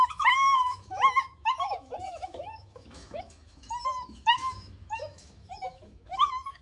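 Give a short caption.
German Shepherd puppies whining and yelping together, many short high-pitched calls overlapping.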